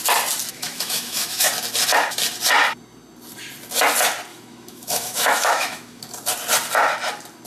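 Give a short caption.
Chef's knife chopping and slicing vegetables on a wooden cutting board: irregular knocks of the blade against the board, now single, now in quick runs of chops.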